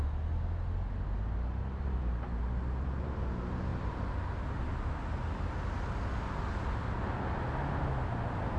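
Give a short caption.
Road and traffic noise from a moving car in city traffic: a steady rumble of tyres and engines.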